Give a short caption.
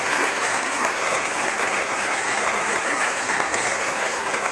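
Audience applauding: many people clapping at once, at an even level.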